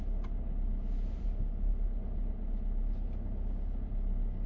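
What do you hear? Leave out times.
Car engine running at low revs, heard from inside the cabin as a steady low rumble while the car reverses slowly along the kerb.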